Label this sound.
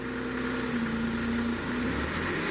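forklift engine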